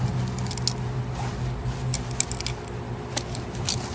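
Nylon mat fabric rustling and crinkling as it is stuffed by hand into its attached pouch, with scattered small clicks, over a steady low hum.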